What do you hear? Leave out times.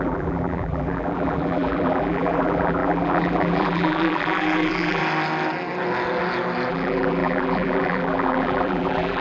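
Racing sedans' engines running hard on track, a steady engine drone whose pitch rises and falls as the cars accelerate and lift through the course.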